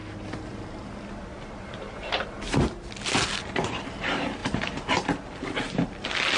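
Household handling sounds: a few scattered knocks and clicks, the sharpest about two and a half seconds in, then a rustle or crinkle lasting about a second near the end.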